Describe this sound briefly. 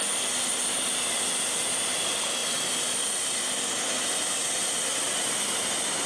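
Heavy semi truck running steadily as it tows a lowboy trailer loaded with a fishing boat: a constant hiss with a thin high whine that drifts slightly in pitch.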